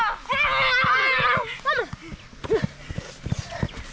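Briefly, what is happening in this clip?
Children shouting and calling out during a rugby game.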